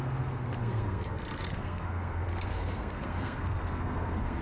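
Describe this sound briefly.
Motor traffic passing: a steady low rumble with engine notes that slowly rise and fade, and a few sharp clicks over it.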